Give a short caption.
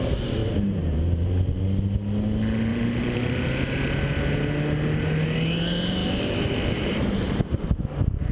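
Drift car engine revving hard, its pitch climbing and dropping again and again, with tires squealing several times through the slides, heard from inside the car.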